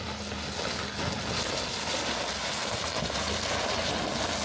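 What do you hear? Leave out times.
Chevrolet Colorado pickup truck driving past over a gravel riverbed.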